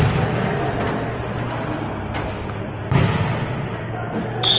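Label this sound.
volleyball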